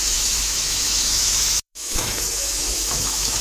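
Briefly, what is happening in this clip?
Hot oil sizzling steadily around squares of yogurt dough frying in a pan.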